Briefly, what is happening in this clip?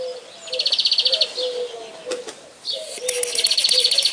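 Stuart 10V single-cylinder double-acting model steam engine running on compressed air.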